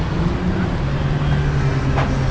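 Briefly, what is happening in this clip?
City traffic noise: a steady low drone of vehicle engines whose pitch shifts slightly.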